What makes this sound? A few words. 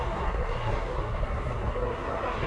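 freight train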